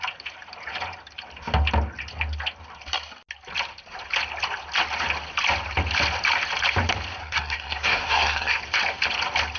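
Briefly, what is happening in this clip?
River water splashing and rushing along a canoe's hull, a steady wash with irregular low thumps.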